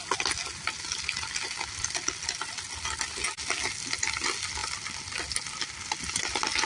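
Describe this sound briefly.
Chicken pieces sizzling as they fry in an aluminium pot, with a steel spoon stirring and scraping against the metal in frequent clicks and scrapes.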